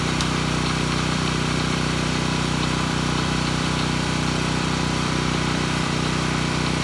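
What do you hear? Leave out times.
Sportsman dual-fuel portable generator running steadily, warmed up, with an even engine hum.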